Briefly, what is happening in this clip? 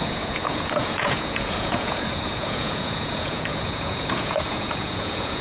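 Insects chirring steadily in one high continuous tone.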